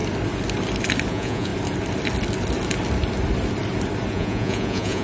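Freshly boiled water poured in a thin stream from a kettle onto cucumbers packed in a three-litre glass jar: a steady splashing trickle with a few faint clicks.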